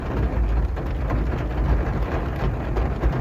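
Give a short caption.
Rain falling faintly on a window pane: a soft, steady hiss scattered with small drop ticks, over a low rumble.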